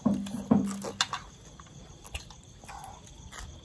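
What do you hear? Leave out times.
Crickets chirping steadily throughout, with close-up eating sounds of raw greens being chewed and crunched. Several short smacks and knocks stand out.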